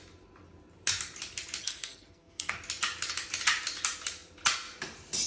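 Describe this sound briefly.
Hand ratchet PER pipe cutter clicking in quick runs of sharp clicks as it is squeezed through a blue PER water pipe.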